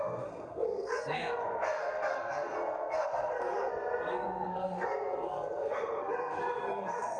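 Shelter dogs barking in a kennel row: a continuous din of many short, overlapping barks.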